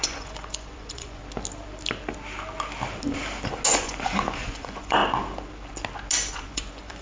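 Mouth sounds of sucking a hard lollipop: faint wet clicks and smacks, with three louder smacks about four, five and a half and nearly six and a half seconds in.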